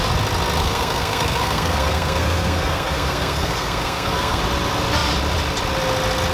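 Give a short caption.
Case IH JXU tractor running under load, driving a Goweil combined baler and bale wrapper in operation.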